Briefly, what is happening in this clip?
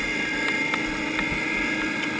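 Steady mechanical hum with several high whining tones, picked up underwater.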